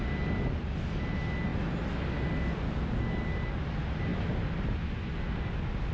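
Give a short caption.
Heavy diesel machinery, Sany SY500 excavators and dump trucks, running steadily under load.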